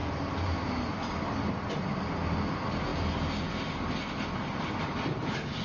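Metal lathe running steadily and loudly, its chuck spinning a warped Yamaha RX-King right-side clutch cover so the cover can be faced flat.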